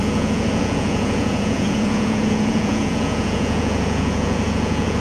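Steady mechanical hum with a low, even tone that weakens a little after about three seconds.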